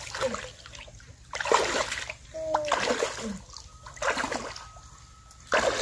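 Pond water splashing and sloshing as someone wades through shallow muddy water and dips a hand scoop net, in several separate splashes.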